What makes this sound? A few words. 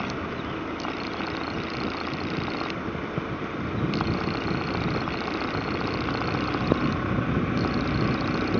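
motorcycle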